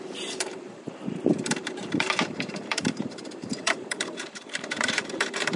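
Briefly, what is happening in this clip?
Irregular light clicks, taps and clinks of hardware being handled.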